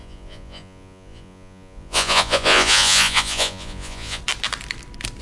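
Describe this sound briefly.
Blue protective plastic film crinkling and tearing as gloved hands wrap it around a polished metal fitting.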